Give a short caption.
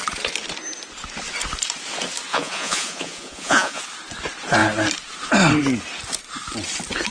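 Handling noise on a helmet-mounted action camera: scattered clicks, knocks and rustles as the helmet and gear are handled.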